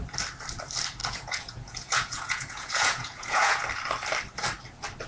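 Foil wrapper of a 2012 Topps Finest football card pack crinkling and tearing as it is ripped open by hand: a run of crackles, the loudest about two thirds of the way through.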